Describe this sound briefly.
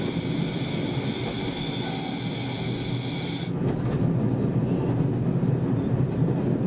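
Class 101 diesel multiple unit running, heard from the driver's cab: a steady drone from its underfloor diesel engines with the wheels running on the rails.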